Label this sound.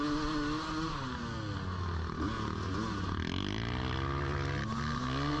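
motorcycle engine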